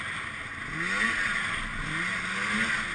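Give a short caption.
Arctic Cat Sno Pro snowmobile's two-stroke engine under way, its pitch rising and falling again and again as the throttle is worked, over a steady rushing noise.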